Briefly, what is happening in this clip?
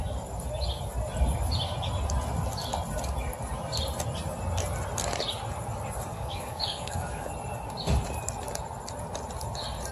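A small dog chewing and gnawing a dried green lamb tripe stick, with a few sharp crunching clicks.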